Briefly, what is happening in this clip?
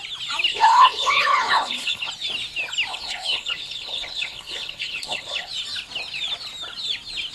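A flock of chickens clucking and calling over constant high-pitched peeping from young chicks.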